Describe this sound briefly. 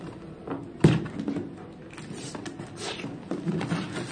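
A cardboard box being opened by hand: packing tape peeled off, flaps lifted and the inner cardboard box slid out. The handling makes irregular scraping, rustling and light knocks.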